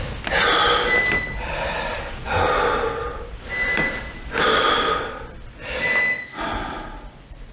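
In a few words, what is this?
breathing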